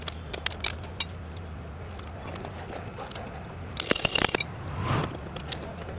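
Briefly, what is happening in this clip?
Hand tools working on a motorcycle's rear axle nut and brake fittings: scattered metallic clicks and taps.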